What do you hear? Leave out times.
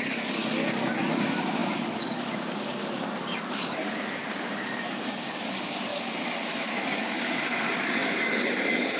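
SANY motor grader's diesel engine running as it levels a crushed-stone road base.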